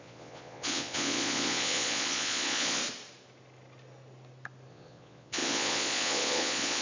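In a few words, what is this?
spray gun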